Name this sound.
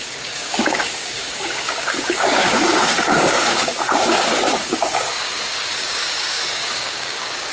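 stream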